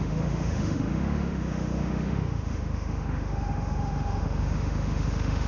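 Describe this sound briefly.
Dirt bike engine running at low speed.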